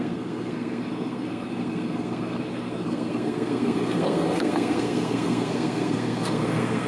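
Car engine idling steadily, with a single sharp click about four seconds in.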